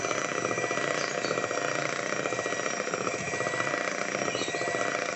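Electric hand mixer running steadily, its twin beaters whirring through black glutinous rice flour cake batter in a stainless steel bowl.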